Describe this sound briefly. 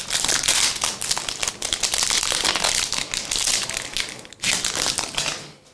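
Trading card pack wrapper crinkling as it is torn open and handled.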